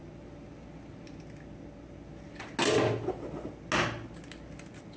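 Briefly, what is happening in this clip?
Eggs being cracked for a bowl.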